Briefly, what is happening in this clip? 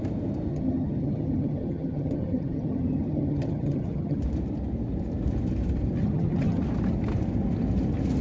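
Jet airliner cabin noise during landing.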